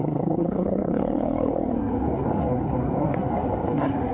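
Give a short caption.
Enduro motorcycle engine running while riding off-road, its pitch rising and falling with the throttle.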